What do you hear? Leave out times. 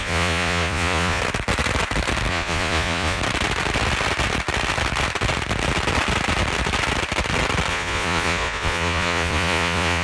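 A long string of red firecrackers going off in a dense, continuous rapid-fire crackle of bangs that starts suddenly and never lets up.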